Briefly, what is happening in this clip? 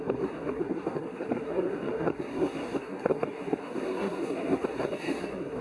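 Water rushing and splashing along the hull of a sailboat driving fast through choppy water, mixed with wind noise. It is a loud, steady rush with an uneven churning texture.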